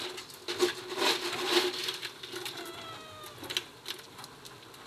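Cats meowing with short, falling cries about halfway through, after a couple of seconds of rustling and clatter.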